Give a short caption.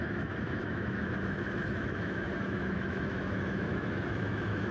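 A large passenger ferry's engines running hard under full throttle as it pulls away.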